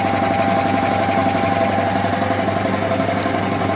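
Belt-driven single-piston air compressor with a 1 HP single-phase electric motor running steadily: a steady hum with a rapid, even pulse from the pump.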